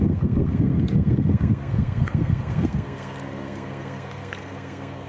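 Close-up chewing of a bite of crispy fried chicken: a dense run of low mouth sounds that stops about three seconds in, leaving a steady mechanical hum.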